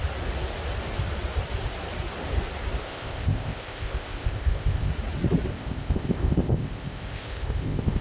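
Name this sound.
wind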